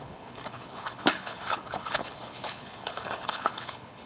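Paper rustling as a printed manual and flyers are handled over a cardboard box, with scattered soft clicks and rustles.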